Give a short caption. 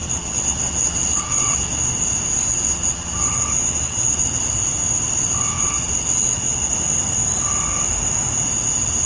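Dusk chorus of crickets and katydids.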